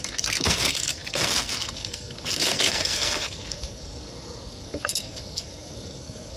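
Aluminium foil crinkling and rustling as a crumpled foil cover is pulled off and set aside, busiest in the first half. After that come a few light clicks of a knife and fork against the pan.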